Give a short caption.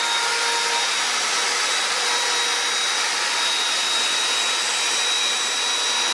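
Hand-held plunge router running at full speed while it surface-planes a wooden board, a steady high whine with cutting noise, its pitch sagging slightly now and then as the bit bites.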